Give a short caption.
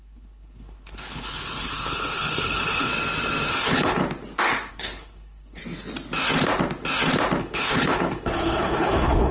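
Cordless drill with a hole saw cutting into a thin plastic container lid, running in stretches with a steady motor whine and stopping and starting in short bursts between them.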